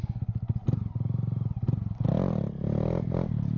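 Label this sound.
motorcycle engine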